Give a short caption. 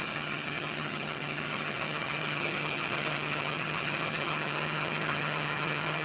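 Automatic napkin tissue folding machine (XY-OQ-7000A) running steadily: a dense, continuous mechanical din with a faint high whine.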